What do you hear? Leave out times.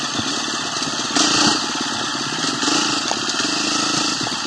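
A motor vehicle's engine running, growing louder in several swells as the throttle opens, with scattered clicks and crackle.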